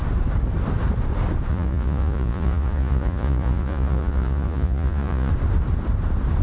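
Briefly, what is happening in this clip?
Car driving: a loud, steady rumble of tyre and wind noise, heaviest in the low end, with wind buffeting the microphone.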